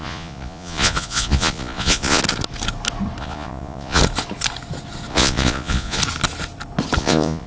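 Irregular sharp knocks and thumps, some in quick clusters, as a person moves about a room where kittens are playing. A short pitched sound, voice-like and rising then falling, comes near the end over a faint steady hum.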